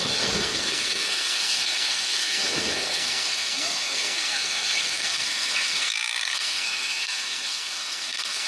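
A long-handled shovel scraping into loose soil once, about six seconds in, over a steady outdoor hiss, with a couple of short sharp clicks near the end.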